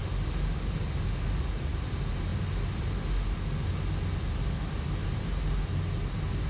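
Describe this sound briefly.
Steady flight-deck noise of an Airbus A319 in flight on approach: a deep, even rush that holds level throughout.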